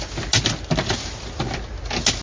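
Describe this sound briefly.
Scattered creaks, taps and knocks of a bamboo slat floor as a person moves about barefoot and handles things, with a bird calling in the background.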